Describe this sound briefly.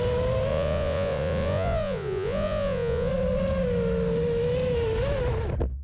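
Racing quadcopter's brushless motors and propellers whining over a low rush of wind, the pitch wavering and dipping and recovering with the throttle.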